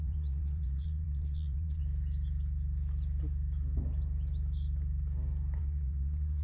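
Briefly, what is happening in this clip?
Small songbirds chirping and twittering over a steady low hum.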